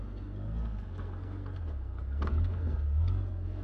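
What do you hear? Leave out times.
Off-road vehicle driving slowly over a rough, rutted dirt trail: a steady low engine rumble with knocks and rattles as the body jolts over ruts and rocks.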